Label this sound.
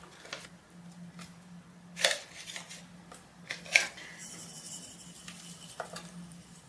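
pouring liquid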